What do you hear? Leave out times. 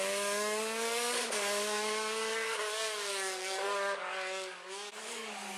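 Rally car engines at full effort on a special stage, the engine note climbing and dropping repeatedly through gear changes and lifts as a car approaches and grows louder.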